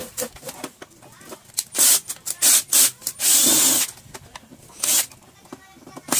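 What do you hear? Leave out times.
Cordless drill-driver spinning in about six short bursts, with small clicks between them, as it backs the screws out of an LED TV's plastic back cover.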